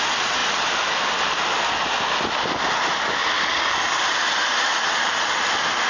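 Steady noise of city street traffic, with a few short knocks about two and a half seconds in.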